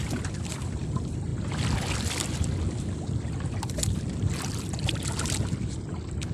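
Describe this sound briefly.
Wind buffeting the microphone, a steady low rumble, over sea water washing against a small boat's hull, with a few faint clicks.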